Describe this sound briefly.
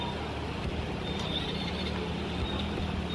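Steady rush of floodwater and rain, with a motorcycle engine running as it rides through the water, its pitch wavering.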